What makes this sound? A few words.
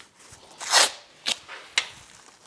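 masking tape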